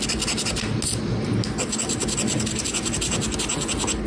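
Coating being scratched off a Loteria lottery scratch-off ticket in rapid, even strokes.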